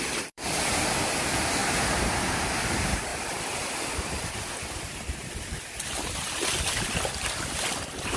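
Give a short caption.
Small ocean waves washing up and draining back over a sandy beach, with wind buffeting the microphone.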